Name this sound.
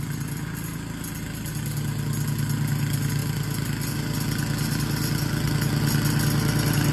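lawn mower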